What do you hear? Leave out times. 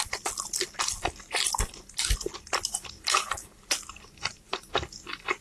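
Close-miked chewing and biting of chicken: a quick, irregular run of wet clicks and crunches.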